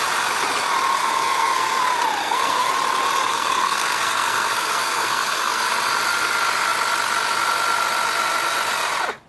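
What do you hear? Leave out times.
Tomy Hit and Missile toy's small electric motor and plastic gears whirring steadily, with a whine that shifts between two pitches and dips briefly a few times.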